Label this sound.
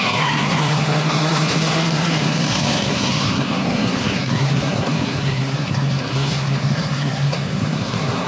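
race car engine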